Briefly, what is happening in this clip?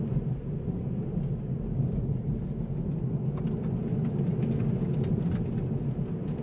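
Kia Ceed SW's 1.5 T-GDI turbocharged petrol engine and tyres on an icy road making a steady low rumble of road noise during casual driving, with a few faint ticks.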